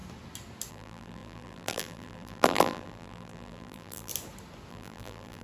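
A utility knife and a cardboard phone box being handled as the box's seal is cut: a few short, scattered clicks and scrapes, with one louder crunch about two and a half seconds in.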